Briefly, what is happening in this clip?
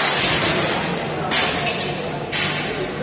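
Air rifles being fired one after another by several shooters.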